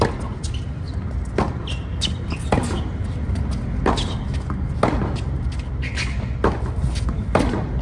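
A tennis rally: racquets strike the ball back and forth on a hard court, a sharp hit about every second.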